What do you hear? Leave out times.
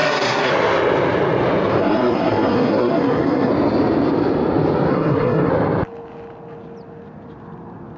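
Scaled Composites Model 401's single Pratt & Whitney JT15D-5D turbofan at takeoff power, a loud jet roar with a whine that falls in pitch as the aircraft passes.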